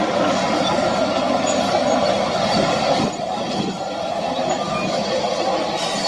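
SDLG wheel loader's diesel engine working under load as the bucket pushes into rock and gravel fill, with a steady mechanical grinding rumble; it eases off a little about two and a half seconds in.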